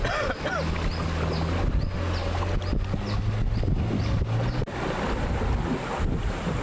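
Outboard motor of a river longboat running steadily under a rush of river water and wind on the microphone; about four and a half seconds in, the engine note drops away suddenly, leaving the water and wind.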